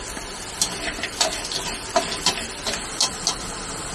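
A run of light, sharp clicks and taps, about eight over three seconds and loudest near the end, from kitchen utensils and a seasoning jar knocking while crabs are seasoned in an aluminium wok.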